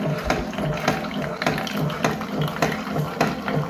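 Keurig single-serve coffee maker brewing: a thin stream of coffee pours and spatters into a paper cup over a low, pulsing hum from the machine.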